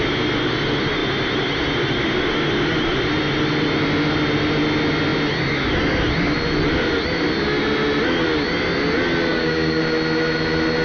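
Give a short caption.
Small camera drone's electric motors and propellers whining steadily, heard from the drone's own onboard camera.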